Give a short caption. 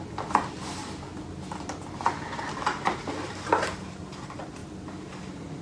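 Cardstock being handled, slid and pressed flat on a cutting mat: scattered light taps and papery rubs.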